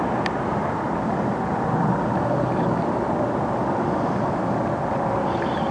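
Cessna 172 Skyhawk's piston engine and propeller droning steadily on landing approach, heard from a distance.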